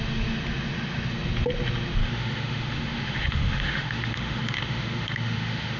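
Wind rumbling on a camera microphone, steady and low, with a few light clicks and a single thump about one and a half seconds in.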